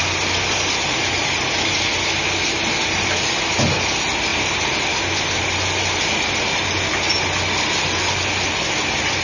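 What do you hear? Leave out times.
A belt-driven metal-spinning lathe, run by an electric motor, works an aluminium disc into a cooking pot under a hand-held lever tool.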